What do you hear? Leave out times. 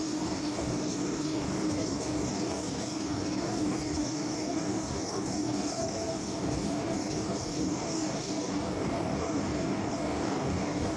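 MTR Island Line M-Train electric multiple unit running through the tunnel, heard inside the carriage: a steady loud rumble and hiss of wheels on rail and rushing air, with a steady hum under it.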